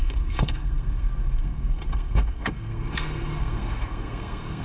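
Car running, heard from inside the cabin: a steady low rumble with a few sharp clicks and knocks.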